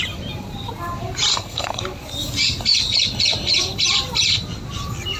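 Birds calling: a couple of short calls about one and a half seconds in, then a quick run of high chirps, about five a second, lasting roughly two seconds.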